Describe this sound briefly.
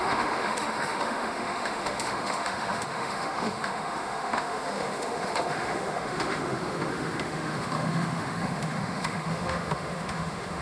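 LGB model rack locomotive and its coaches running on the track, heard from aboard the train.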